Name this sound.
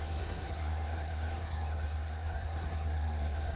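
motorcycle engine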